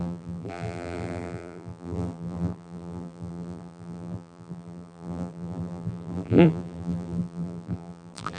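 A man's audible breath, one long breathy exhale about a second in, and a short hummed "mm" near the end, over low handling noise.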